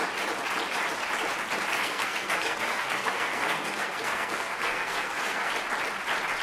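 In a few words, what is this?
applause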